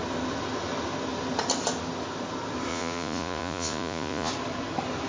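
Metal clinks on a stainless-steel pan and plate as fried noodles are served out: a quick cluster of three just under two seconds in, then two single clinks later. A steady fan hum runs beneath them.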